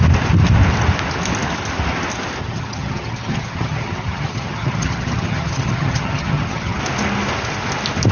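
Steady rain falling in a thunderstorm: an even hiss with scattered sharp drop ticks. Brief low rumbles come in the first second and again near the end.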